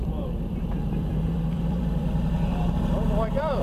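Hummer H2's V8 engine running steadily under load as the SUV takes up the strain of a chain towing a small yard locomotive; the low drone builds slightly in the first second and then holds.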